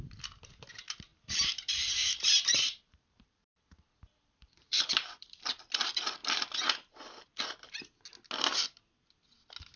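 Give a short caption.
Plastic toys, a toy train engine among them, handled close to the microphone: irregular scraping, rubbing and clicking in bursts with short pauses between.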